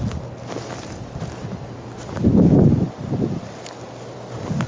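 Slow, irregular footsteps on dry grass and leaf litter, with a louder, heavier thud about halfway through.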